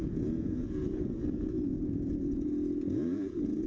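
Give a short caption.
Dirt bike engine being ridden hard off-road.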